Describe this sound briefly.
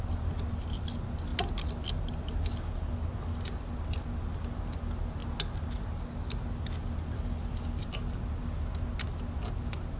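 Small metallic clicks and scrapes of a utility knife blade prying at a snap ring on a Hustler Raptor SDX mower deck spindle shaft, with a few sharper clicks scattered through. A steady low hum sits underneath.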